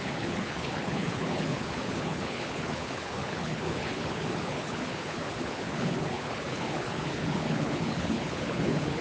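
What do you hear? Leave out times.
Steady rain hissing on a concrete rooftop, with low rumbles of thunder swelling and fading again and again.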